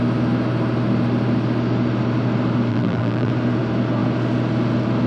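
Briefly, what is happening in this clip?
Steady mechanical hum of the parked Vickers VC10's running auxiliary power unit, a constant low drone with a few steady tones above it and no change in pitch or level.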